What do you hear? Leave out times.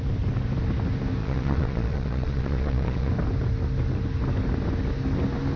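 Steady drone of the engine of a watercraft towing a water-skier at speed, with wind buffeting the microphone and the rush of churning wake water.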